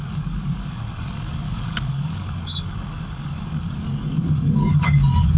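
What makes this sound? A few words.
rumble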